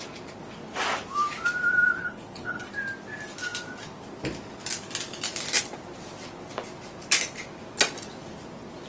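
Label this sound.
whistling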